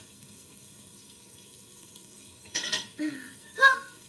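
Bathroom tap running steadily. About three seconds in come three short vocal sounds from a child, the last the loudest.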